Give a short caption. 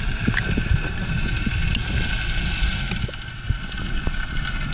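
Underwater sound picked up by a camera in the sea.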